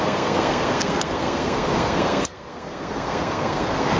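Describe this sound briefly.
A steady, fairly loud rushing noise outdoors.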